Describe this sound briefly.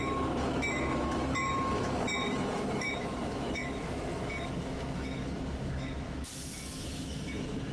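Freight train passing at close range, with a steady diesel locomotive hum and the rumble of rolling railcars.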